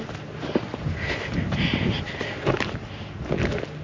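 Footsteps of a person walking on the ground outdoors, irregular soft steps and scuffs, with a faint high-pitched tone for about a second and a half near the middle.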